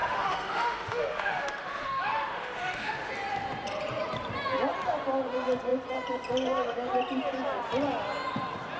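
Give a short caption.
Basketball game in play in a gym: the ball bouncing on the wooden court, with shouting and chatter from players and spectators throughout.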